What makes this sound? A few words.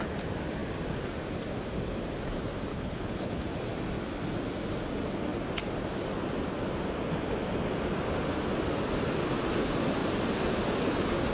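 creek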